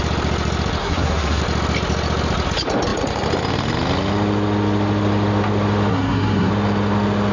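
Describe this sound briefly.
Ferris Z3X stand-on mower's V-twin engine running unevenly at low speed.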